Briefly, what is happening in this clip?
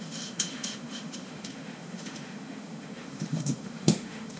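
Ratcheting wrench clicking on its return strokes while it turns a pair of locked-together M8 nuts to run a cylinder stud into the engine crankcase.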